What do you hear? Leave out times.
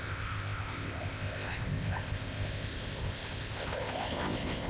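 Small family roller coaster train rolling along its steel track and passing close by.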